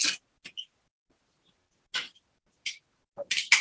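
Scattered short rustles and clicks of objects being handled, one just after the start and a quick cluster near the end.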